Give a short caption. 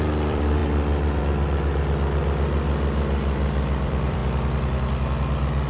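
Diesel tractor engine running under load as it hauls a heavily loaded sugarcane trolley, a steady low drone whose pitch rises and falls slightly.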